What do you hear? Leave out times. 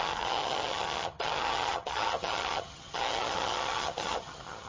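Pneumatic air gun driving in the radiator fan's mounting-leg screws.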